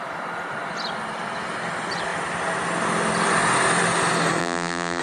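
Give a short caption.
A school bus driving past on the road.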